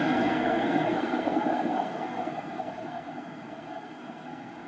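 Small electric fan of a solder fume extractor running steadily, a rushing hum of moving air. Its level drops gradually from about two seconds in and settles lower.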